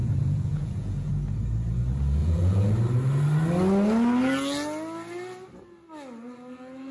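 Porsche 911 flat-six engine accelerating hard past, its note rising steadily in pitch and loudest about four seconds in. It then fades as the car pulls away, with a quick drop in pitch near six seconds followed by a steadier, fainter note.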